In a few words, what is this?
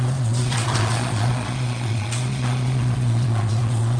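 garage door opener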